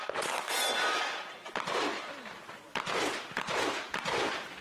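Shotgun fired in a practical shooting stage: about five loud shots at irregular intervals, each trailing off in a long echo. In the first second a short metallic ringing follows a shot, from a struck steel target.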